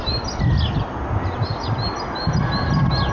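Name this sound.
bird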